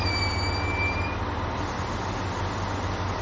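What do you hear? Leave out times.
Diesel railcar set (KiHa 185-series tourist train) running slowly alongside the platform and drawing to a stop, its diesel engines giving a steady low drone.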